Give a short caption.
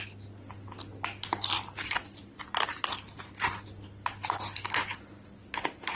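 Hands squeezing, pressing and kneading soft jelly slime, giving an uneven stream of sticky crackles and pops, with the crinkle of a thin plastic tray as slime is pressed out of it. A faint steady hum lies underneath.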